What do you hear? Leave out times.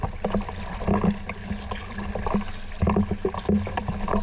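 Paddling a folding kayak.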